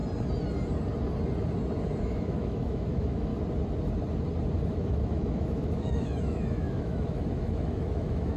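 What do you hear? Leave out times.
Kitten mewing: several thin, high-pitched mews at irregular intervals, some gliding down in pitch, over a steady low background rumble.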